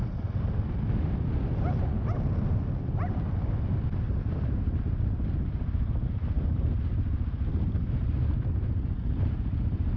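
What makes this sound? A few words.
dog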